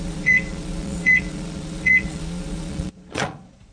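Microwave oven running with a steady hum, beeping three times at an even pace, under a second apart. The hum cuts off about three seconds in, followed by a brief sharp sound.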